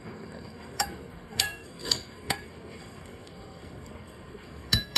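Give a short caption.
Utensils clinking against a dish: about twenty sharp, ringing clinks at irregular intervals.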